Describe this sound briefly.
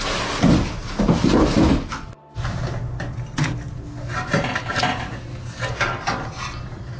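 Cardboard packing being lifted and moved.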